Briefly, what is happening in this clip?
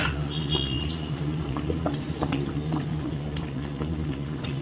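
Semolina upma boiling in a non-stick kadai over a gas flame: a steady low bubbling, broken by scattered sharp clicks.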